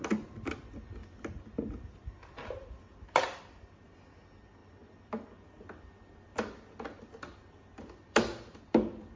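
Plastic decorative trim strips being pressed and snapped onto the top rim of a modular plastic planter: a series of irregular plastic clicks and taps, the two loudest about three and eight seconds in.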